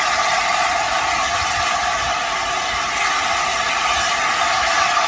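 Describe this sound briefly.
Standing steam locomotive hissing steadily: a continuous, even rush of escaping steam that barely changes in level.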